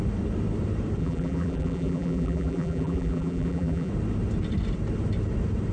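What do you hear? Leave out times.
Steady low rumble of a car driving on a snow-covered highway, heard from inside the cabin, with a few brief clicks.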